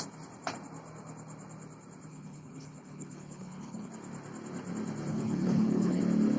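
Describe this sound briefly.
A few sharp metal clicks as a welding ground clamp and electrode holder are handled.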